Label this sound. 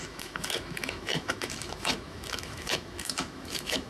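slime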